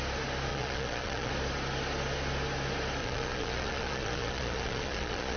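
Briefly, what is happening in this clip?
BMW F10 5 Series engine idling steadily, a low even hum.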